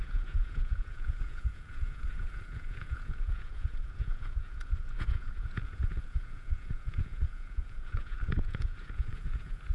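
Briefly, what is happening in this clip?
Mountain bike riding fast down forest singletrack: wind buffeting the camera microphone and a constant rumble from the tyres and frame, with irregular knocks and rattles as it goes over bumps and roots. A steady high hum runs underneath.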